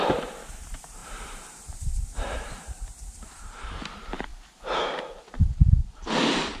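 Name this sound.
breathing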